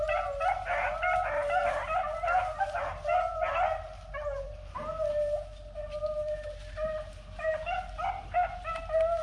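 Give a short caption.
A pack of rabbit-hunting beagles baying together, many overlapping voices, as hounds do when running a cottontail's scent trail.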